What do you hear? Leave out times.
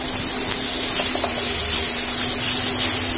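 Wet green masala frying in hot mustard oil in a kadai, a steady sizzling hiss that swells and eases as it is stirred with a spatula, with a steady low hum underneath.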